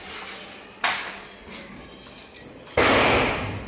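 Firecrackers going off: a sharp bang about half a second in that rings away, a smaller crack, then a loud burst lasting about a second that ends in another crack.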